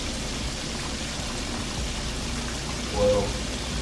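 Floured chicken pieces deep-frying in hot oil in a skillet: a steady sizzle of bubbling oil. A short voice sound cuts in about three seconds in.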